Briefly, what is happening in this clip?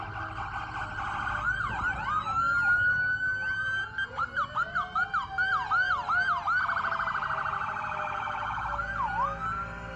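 Several emergency-vehicle sirens sounding at once from passing fire apparatus.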